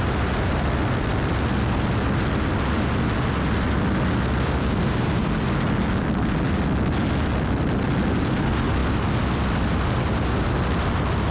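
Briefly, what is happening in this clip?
Beechcraft Bonanza B35's six-cylinder piston engine and propeller running steadily in flight: a loud, unbroken drone, heaviest in the low range.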